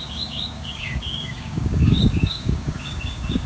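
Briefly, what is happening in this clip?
Small birds chirping and trilling in repeated short runs throughout, over a low rumble.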